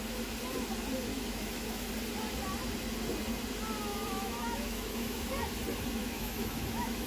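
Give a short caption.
A4 Pacific steam locomotive 60007 Sir Nigel Gresley standing at the platform, hissing steam.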